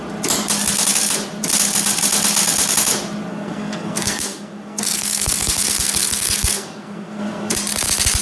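MIG welder tack-welding an exhaust tube to a reducer: five separate bursts of crackling arc, each about one to two seconds long, with short pauses between them.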